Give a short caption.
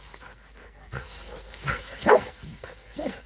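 A Plott hound worrying a groundhog in dry leaves and brush: a continual rustling and crackling of leaves and twigs, with the dog's panting.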